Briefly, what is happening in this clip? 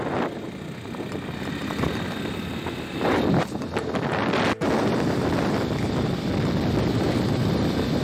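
Wind rushing over the microphone of a moving motorcycle, with the bike's engine and tyre noise running underneath.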